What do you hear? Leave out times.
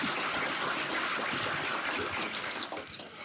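Rustling, rubbing handling noise from a handheld microphone being carried through the room, with a few soft knocks.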